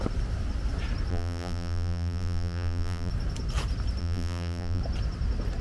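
A high insect trill, made of fast even pulses that run on without a break, over a low rumble, with scattered light footsteps crunching on a leaf-littered dirt path.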